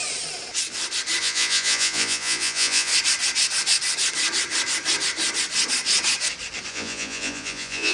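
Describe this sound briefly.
Angle grinder fitted with a sanding disc running at a steady high whine while a walnut hammer handle is pressed against it.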